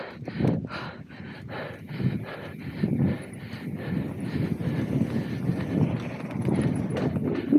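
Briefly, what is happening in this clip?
Mountain bike descending a rough dirt and root trail at speed: tyres rumbling over the ground, with frequent knocks and rattles from the bike.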